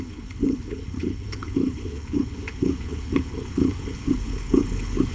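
Mother cat breathing fast, a soft rhythmic pulse about three to four times a second. It is the postpartum panting of a cat just after giving birth, which the carer calls normal.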